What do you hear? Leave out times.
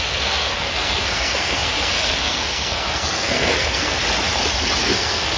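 Small waves lapping and breaking steadily on a sandy shore, with a low rumble of wind on the microphone.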